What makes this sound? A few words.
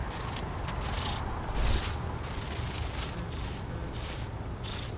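insect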